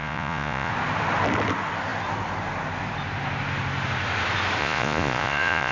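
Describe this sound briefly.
Steady rumble of an approaching diesel-hauled freight train.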